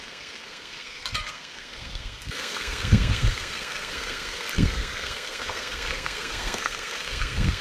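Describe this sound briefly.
Pieces of young goat meat frying in oil in a metal cauldron over a wood fire.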